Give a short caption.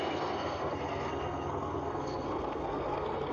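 English Electric Class 40 diesel-electric locomotive, with its 16-cylinder engine, working a train past.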